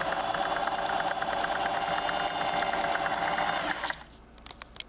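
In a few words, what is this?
sewing machine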